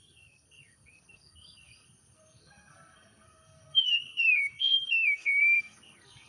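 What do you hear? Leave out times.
Oriental magpie-robin singing.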